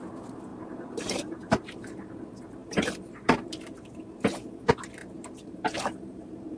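Metal ladle scooping hot whole-cherry jam from a metal pot and pouring it into a jar through a funnel: soft wet squelching of syrup and cherries, with about eight sharp clinks of metal on metal.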